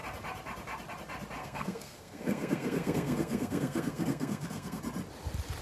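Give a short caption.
Coloured pencil shading on paper in quick back-and-forth strokes, faint and steady.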